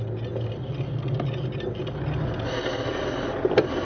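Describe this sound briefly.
City street traffic heard from a moving bicycle.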